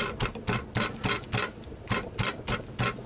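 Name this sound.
mortar and pestle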